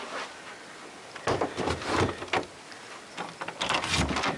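Knocks, clicks and rattles of a door being handled and a camera bumping close to the microphone, in two clusters: one from about one and a half seconds in, the other near four seconds.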